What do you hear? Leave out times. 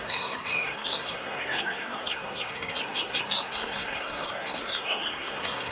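Birds chirping and calling over and over in quick notes that slide up and down, over a steady rush of falling water from a waterfall.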